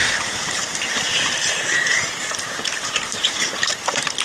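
People eating by hand from steel plates: chewing and lip-smacking, with a few sharp clicks near the end.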